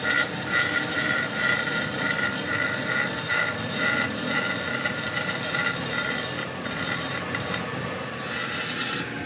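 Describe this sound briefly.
Metalworking machinery running steadily on a cast-iron engine block, a continuous grinding, rasping noise.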